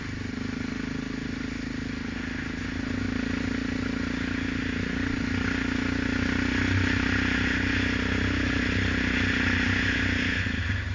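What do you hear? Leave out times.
Single-cylinder four-stroke ATV engine running at riding speed, with its pitch dipping and rising several times as the throttle changes.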